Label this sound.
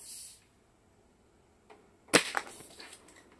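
airsoft rifle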